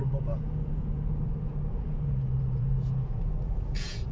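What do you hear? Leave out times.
Road noise inside a moving car: a steady low rumble of engine and tyres at highway speed.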